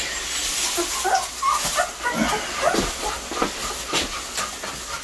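Young puppies, their eyes just opening, squeaking and whimpering faintly in short scattered cries, most of them about the middle, with a few small clicks.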